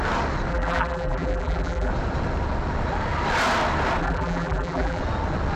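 Car driving at road speed, heard from inside the cabin: steady road and engine noise, with oncoming vehicles passing the other way four times, the loudest a little after halfway.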